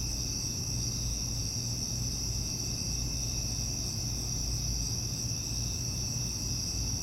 Leesburg, VA, USA - Nighttime sounds
Sounds of a summer night in Leesburg, VA. Recorded on a Tascam DR-07MKII with internal mics in A-B (wide stereo) position.
Post-processing included: trimming start and finish (with fades), cutting two small sections of distortion in the middle, and normalizing.
Recording starts at about 12:33am on August 16, 2015.
16 August 2015